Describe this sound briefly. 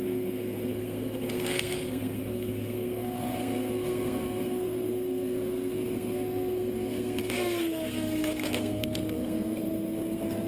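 John Deere 843J feller buncher running hard with a steady whine from its engine and disc saw head.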